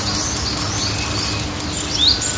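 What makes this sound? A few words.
songbird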